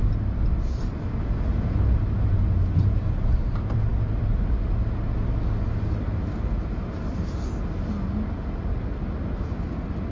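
Steady road and engine noise heard inside a moving car's cabin, mostly low in pitch.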